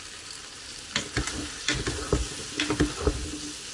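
Chicken and diced potato sizzling in an electric pressure cooker's pot while a silicone spatula stirs them, knocking and scraping against the pot in a run of sharp, ringing taps from about a second in.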